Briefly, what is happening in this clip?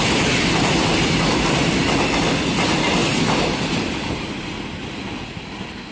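Goods train of loaded covered wagons passing close by.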